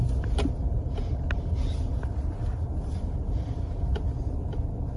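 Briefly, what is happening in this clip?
Low, steady rumble of a pickup truck's engine and tyres heard inside the cab at low speed, with scattered faint clicks.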